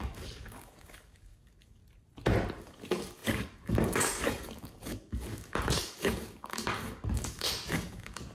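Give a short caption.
Hands squishing, folding and stretching a large batch of glossy slime mixed with clay, giving runs of wet, sticky clicks and pops. The sound comes in three stretches.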